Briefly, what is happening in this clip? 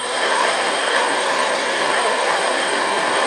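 Counterfeit Dyson Supersonic hair dryer faltering as it is switched on.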